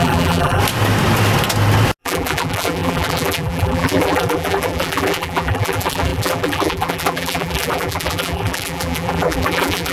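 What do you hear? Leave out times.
Heavy rain and hail pelting the car's roof and windshield, heard from inside the car as a dense, continuous clatter. The car's engine hums steadily underneath.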